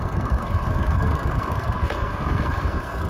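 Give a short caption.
Wind buffeting the microphone of a phone moving along a street, with road and traffic noise.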